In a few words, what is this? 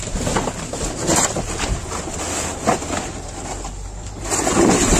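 plastic tarp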